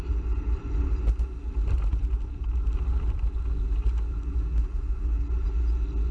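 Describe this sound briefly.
Steady low wind and road rumble on the microphone of a handlebar-mounted camera on an electric bicycle riding along a highway shoulder, with highway traffic running alongside.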